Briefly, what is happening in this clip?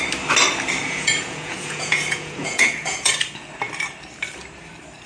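Metal spoon clinking and scraping against a ceramic plate while scooping up rice: a series of irregular sharp clinks with short rings.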